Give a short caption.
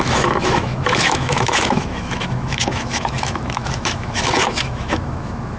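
Irregular clicks, knocks and scrapes of hands and tools working around an open spark plug well in a truck's engine bay, over a low steady hum.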